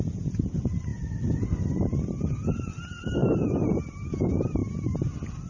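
Wind gusting and buffeting the microphone. From about half a second in, a faint wavering tone rises and then falls for some four seconds.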